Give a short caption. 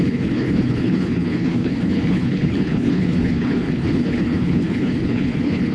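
Steady cabin noise inside a Boeing 787-8 taxiing: an even low rumble with a faint steady high tone above it.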